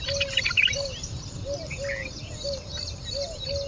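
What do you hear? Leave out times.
Birds chirping.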